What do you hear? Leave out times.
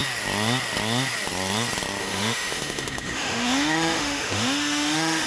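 Two-stroke chainsaw running at high revs while ripping lengthwise along a spruce log in a freehand milling cut.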